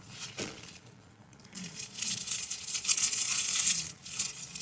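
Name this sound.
rustling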